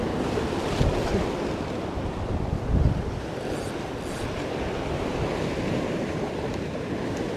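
Surf breaking and washing over the rocks below, with wind buffeting the microphone. A low thump stands out about two and a half seconds in.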